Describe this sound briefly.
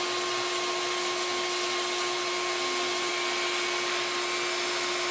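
Dremel rotary tool with a sanding attachment running steadily at high speed, sanding a glued-in wooden plug down to the curve of a guitar headstock.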